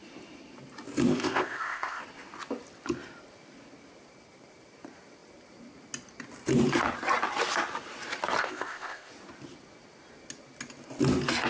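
Hand-held metal hole punch clacking as it punches through kraft card, three times: once about half a second in, again around the middle with a few smaller clicks, and once near the end, with faint rustling of card between.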